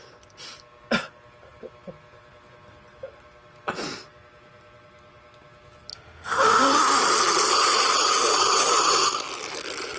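A few short crackles of lettuce being handled, then about halfway through a loud, noisy drinking sound lasting about three seconds, slurping and gulping from a glass held close to the microphone, which drops abruptly to a quieter level near the end.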